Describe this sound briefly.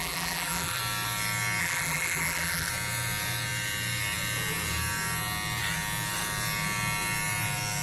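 Cordless T-blade hair trimmer running with a steady electric buzz as it outlines the hairline at the nape and around the ear.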